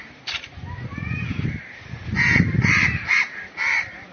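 A crow cawing: four harsh caws in quick succession in the second half, with small birds chirping faintly.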